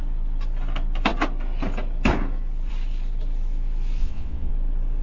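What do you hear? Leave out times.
Heavy truck's diesel engine idling steadily, heard inside the cab.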